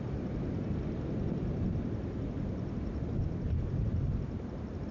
烏石鼻, Taiwan - Thunder
sound of the waves, Thunder
Zoom H2n MS+XY